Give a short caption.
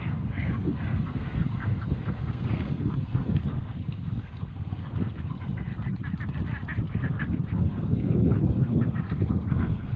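A flock of domestic ducks quacking and calling over one another, over a constant low rumble.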